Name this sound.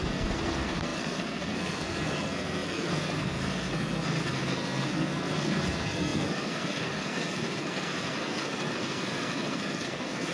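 rumbling noise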